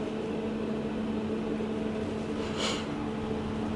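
A steady, machine-like hum with one strong low held tone and fainter higher tones above it, and a short hiss about three seconds in.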